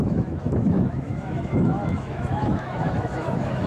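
Indistinct shouts and calls from spectators and coaches urging on the runners, over a steady low background noise.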